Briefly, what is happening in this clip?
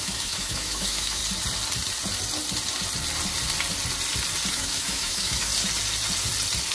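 Beef steaks sizzling in butter in a nonstick grill pan, a steady frying hiss. A few light clicks come through it.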